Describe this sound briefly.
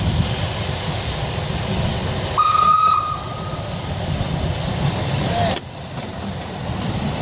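Narrow-gauge steam locomotive Palmerston approaching with its train.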